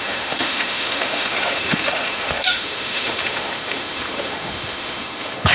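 Greens sizzling on the hot grate of a Big Green Egg ceramic charcoal grill, with metal tongs clicking against the grate as they turn and lift them. A sharp click about two and a half seconds in, and a heavy thump near the end, the loudest sound.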